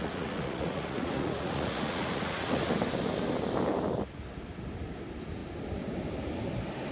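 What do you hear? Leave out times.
Atlantic surf breaking and washing up the beach, with wind buffeting the microphone.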